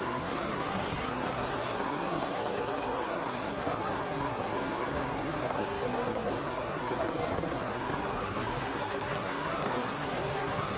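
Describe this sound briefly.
Foam RC airplane's motor and propeller running steadily in flight, heard from a camera on the plane's nose, with airflow rushing over the microphone in one loud, unbroken noise.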